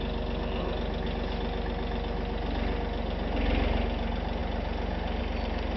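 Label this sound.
tractor engine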